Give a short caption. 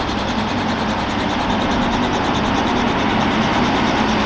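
Robinson R44 Clipper II helicopter running on the ground on its Lycoming IO-540 six-cylinder engine, warming up after start.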